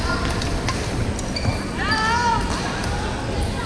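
Busy badminton hall: sharp clicks of rackets hitting shuttlecocks on the surrounding courts and court-shoe squeaks on the wooden floor, over echoing players' chatter. A pitched squeak that rises and falls comes about two seconds in.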